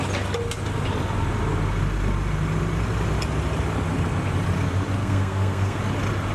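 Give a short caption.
Kobelco mini excavator's diesel engine running steadily.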